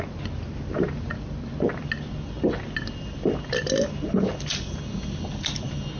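A man gulping a drink from a glass jar, one swallow about every three-quarters of a second, the swallows coming quicker past the middle. There are a couple of sharp clicks near the end.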